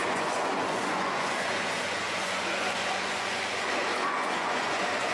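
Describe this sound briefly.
Steady machinery hum and rumble, with a low electric hum under it and scattered metallic clicks and knocks.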